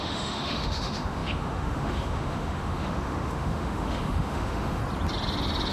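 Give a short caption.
Small garden songbirds calling.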